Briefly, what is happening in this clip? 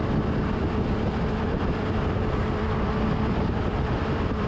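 Motorcycle engine running at a steady speed under a constant rush of road and air noise.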